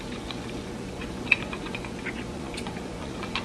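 Light, scattered clicks and ticks of ice cubes shifting in a plastic cup and against a metal straw as an iced drink is sipped, over a low steady hum.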